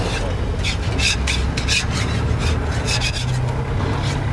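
A spatula scraping again and again across a hot jianbing griddle, in short irregular strokes, loosening the crepe so it can be flipped. A low steady hum runs underneath.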